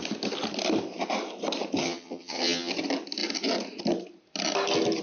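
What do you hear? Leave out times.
Cardboard box being opened by hand: a small knife slitting the packing tape along the seams and the flaps being pulled open, with continuous scraping, rubbing and rustling of cardboard and a few short squeaks.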